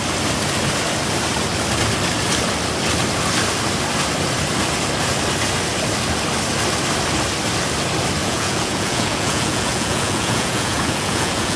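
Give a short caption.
Small two-tier waterfall on a mountain stream, water cascading over rock in a steady, unbroken rush.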